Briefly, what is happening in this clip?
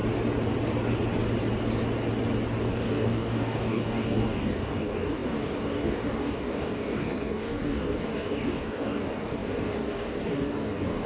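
Inside an R160 subway car slowing into a station: a steady rumble of the wheels and running gear on the rails.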